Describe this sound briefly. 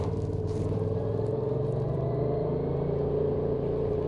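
Yamaha XSR700's parallel-twin engine running at low speed in slow traffic.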